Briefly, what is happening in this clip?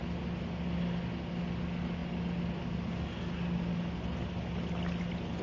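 A steady low hum over a constant noisy background.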